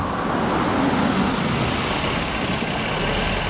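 Road traffic noise: a steady rush of a vehicle driving on a city street, swelling about half a second in and dropping off sharply near the end.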